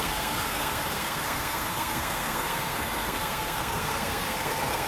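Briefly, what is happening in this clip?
2001 Lincoln Town Car's 4.6-litre V8 idling steadily under the open hood.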